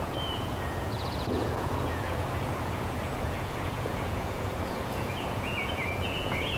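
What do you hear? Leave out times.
Steady outdoor ambience with bird calls.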